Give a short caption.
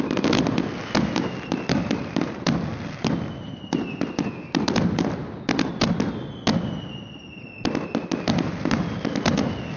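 Heavy aerial fireworks bursting close overhead in a continuous barrage of loud bangs and crackling.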